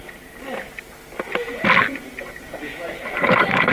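Scattered voices from a group standing in a hall: mostly quiet, a short sharp vocal sound about halfway through, and a louder burst of chatter near the end.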